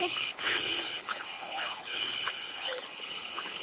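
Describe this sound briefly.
Kune Kune pig snoring in its sleep, one snore after another at an uneven pace.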